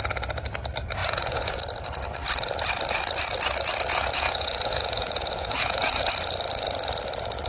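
Toy spark shotgun's friction mechanism rattling as the trigger is worked: a fast, even rattle of clicks with a high whine, the sign of the wheel striking the small sparks seen in the slot on its side. It grows louder about two and a half seconds in.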